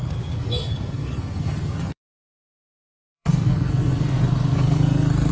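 Road traffic: motor-vehicle engines running close by, a steady low hum. The sound cuts to dead silence for about a second midway. After the gap an engine is louder, its pitch creeping up slightly.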